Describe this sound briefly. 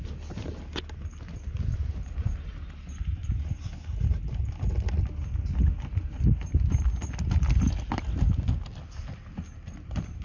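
Saddled paint horse trotting around a round pen, its hooves beating on soft dirt.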